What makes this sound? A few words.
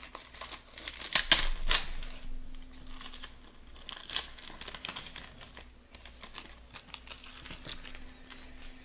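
card pack wrapper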